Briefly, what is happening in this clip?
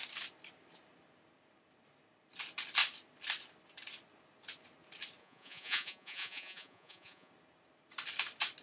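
Dayan Lunhui 3x3 speedcube being turned by hand through solving algorithms.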